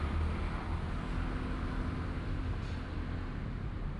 四知四村, Hsinchu City - Construction site
Site construction sound, traffic sound, Binaural recordings, Sony PCM D100+ Soundman OKM II